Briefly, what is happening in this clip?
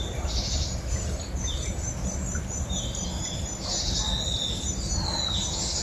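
Small forest birds calling and singing faintly.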